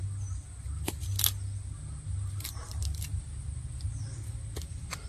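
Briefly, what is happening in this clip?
Scattered small snaps and clicks as a green seed pod is split and peeled open by hand.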